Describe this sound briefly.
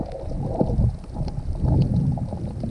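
Water moving around a camera held underwater: muffled, uneven low rumbling and gurgling.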